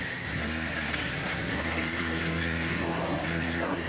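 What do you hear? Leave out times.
ATV engine running under way.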